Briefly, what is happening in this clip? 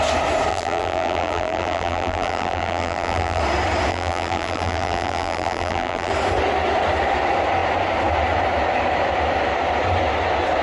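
Kyoto Karasuma Line 20 series subway train heard from inside the car while running through a tunnel.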